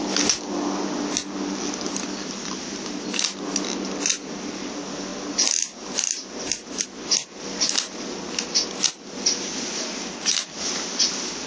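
Tanaka gas revolver being handled: a scattering of short metallic clicks and snaps as the cylinder is swung out, worked and closed, quickest in the middle of the stretch.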